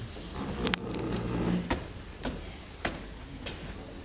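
A few sharp knocks, irregular and roughly half a second or more apart, footsteps on a stage floor, over a low rumble of hall room noise that swells for a second or so.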